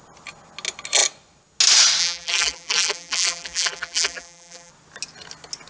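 Hand ratchet with a 1/4-inch Allen socket loosening the mounting bolts of a Harley-Davidson Sportster's rear brake master cylinder. A few light clicks, then a run of six ratcheting strokes about two a second, the first one longer.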